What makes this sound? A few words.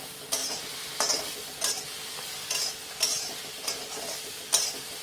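stirring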